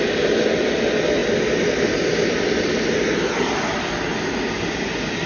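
Handheld electric hair dryer blowing a steady stream of air, easing off slightly about three and a half seconds in.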